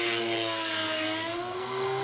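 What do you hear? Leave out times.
A few knocks as a dust hose is fitted.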